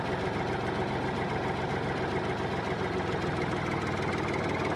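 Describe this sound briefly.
Tractor engine running steadily at idle, an even, unbroken engine sound.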